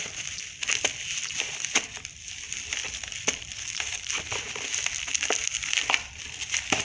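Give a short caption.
Clear plastic bubble wrap crinkling and crackling as it is handled and pulled off a small box.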